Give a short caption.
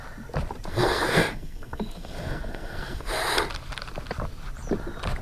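Water slapping against a fishing kayak's hull, with wind rumbling on the microphone.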